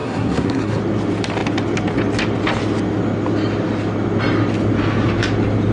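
Paper takeout menu being handled and unfolded, giving short crinkles and rustles, over a steady low mechanical hum.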